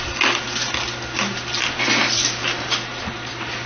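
Scattered short clicks and rustles from a person eating a candy and shifting about, over a steady low hum.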